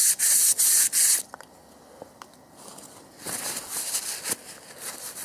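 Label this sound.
sandpaper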